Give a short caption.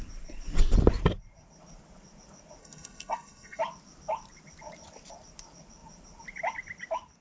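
White-breasted waterhens calling: short croaking notes repeated in quick, uneven series.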